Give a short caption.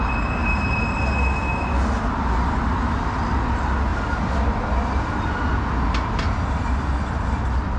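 Steady loud rumble of a moving train.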